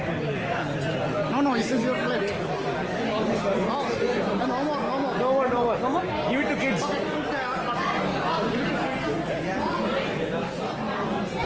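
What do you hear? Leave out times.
Crowd chatter: many people talking at once in a large hall, steady throughout.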